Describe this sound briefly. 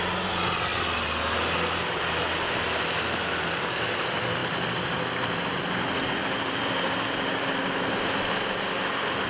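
Tractor diesel engine running steadily under load as the tractor pulls a rear rotavator through flooded mud.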